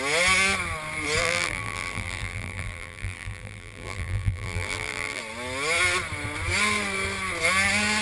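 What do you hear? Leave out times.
Small 65cc two-stroke motocross bike engines revving, their pitch rising and falling again and again, with voices mixed in.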